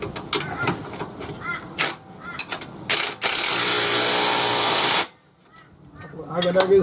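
Metal clicks and rattles of a socket and tool being fitted onto a suspension bolt. About three and a half seconds in, an AEG cordless impact wrench runs hard for nearly two seconds on the lower control arm bolt, then stops abruptly.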